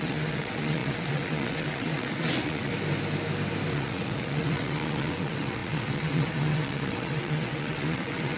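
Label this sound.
machine hum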